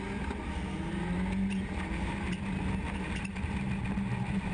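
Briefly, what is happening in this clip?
Rallycross car engine heard from a wing-mounted onboard camera, revving and running hard in a race.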